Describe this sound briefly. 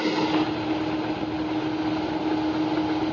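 Combine harvester and John Deere tractor engines running steadily at a constant pitch.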